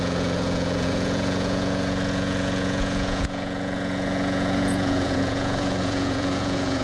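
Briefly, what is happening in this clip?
Snapper walk-behind mower's Briggs & Stratton 6.75 overhead-valve engine running steadily, freshly started.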